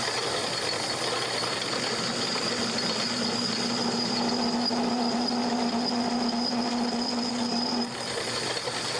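Metal lathe running at a higher spindle speed with a parting blade cutting a groove into the spinning metal workpiece. It makes a steady cutting noise with a high whine throughout and a lower hum from about one and a half to seven and a half seconds in, then eases off slightly.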